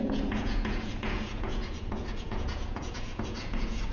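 Chalk writing on a chalkboard: a quick run of short scratches and taps as letters are written out.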